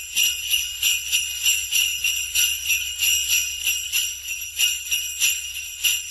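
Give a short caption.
Sleigh bells shaken continuously in a quick, even rhythm, a bright jingling ring throughout.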